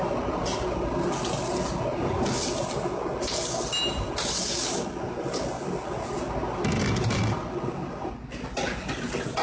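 A pan of pasta and sauce sizzling over a high gas flame, under a steady rush from the burner and extractor hood. The sizzle surges several times, and there is a short metal clink about halfway through.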